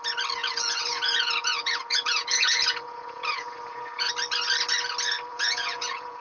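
High-pitched chirping and squeaking in quick, wavering runs, with short lulls about three and five and a half seconds in.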